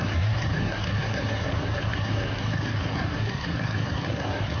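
A 4x4's engine idling steadily: a low, even hum with no revving.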